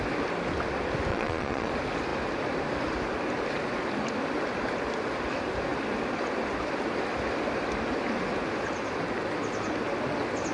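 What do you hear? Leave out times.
River water rushing steadily over stones close by, an even, unbroken flow.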